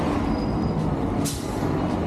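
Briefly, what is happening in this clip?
City bus engine running at the curb.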